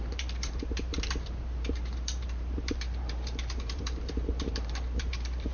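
Typing on a computer keyboard: a quick, irregular run of faint key clicks.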